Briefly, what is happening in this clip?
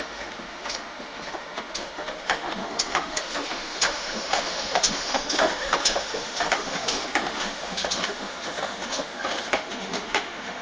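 GWR small prairie tank locomotive and its autocoaches passing close by, with many sharp irregular clicks and clanks of wheels and running gear over the track.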